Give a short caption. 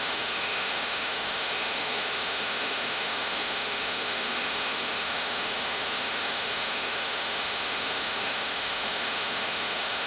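Harbor Freight HVLP turbine paint sprayer running steadily, a constant motor whine under the loud hiss of air and paint from the spray gun.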